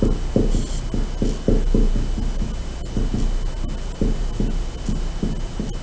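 Dry-erase marker writing on a whiteboard: irregular soft taps and strokes, a few per second, with a brief scratchy stroke about half a second in.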